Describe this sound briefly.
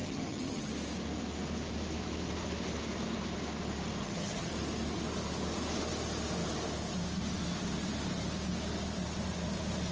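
Multicrop thresher running steadily while threshing paddy: a loud continuous mechanical din over a steady low hum.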